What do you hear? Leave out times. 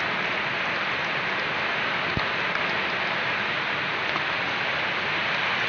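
Whole moonfish frying in hot oil, a steady loud sizzle.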